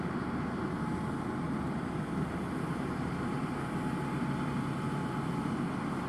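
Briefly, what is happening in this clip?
Rostselmash Acros 560 combine harvester running steadily while harvesting grain: a continuous engine and threshing drone.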